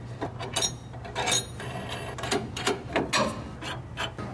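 Steel suspension hardware and hand tools being handled: irregular metallic clinks, knocks and scrapes, with a sharper clank a little past three seconds in.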